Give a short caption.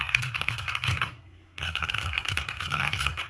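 Typing test on a custom 60% mechanical keyboard: KBDFans walnut case with foam dampening, polycarbonate plate and lubed and filmed L&F Alpaca V2 linear switches under HK Gaming keycaps.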